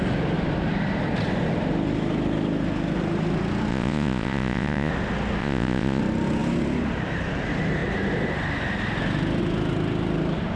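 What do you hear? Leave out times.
A Rimo rental kart's 13 hp four-stroke single-cylinder engine running hard through a lap.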